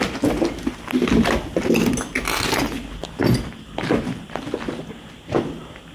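Footsteps crunching and knocking over a floor littered with broken ceiling tiles, plaster and timber, in an uneven walking rhythm of about two steps a second that thins out near the end.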